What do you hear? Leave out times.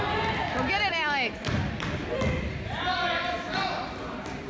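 Basketball dribbled and bouncing on a hardwood gym floor.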